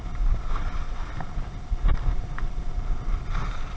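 Wind rumbling on a chest-mounted action camera's microphone during a downhill ski run, over the hiss of skis sliding on snow. One sharp knock about two seconds in.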